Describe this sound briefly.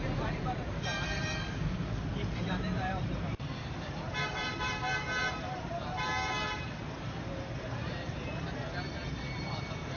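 Vehicle horns honking.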